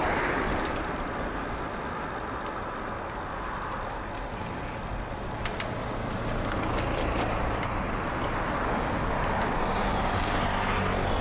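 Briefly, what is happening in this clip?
Road traffic while cycling: motor vehicles pass several times, each swelling and fading away, over a steady low rumble of wind and tyre noise.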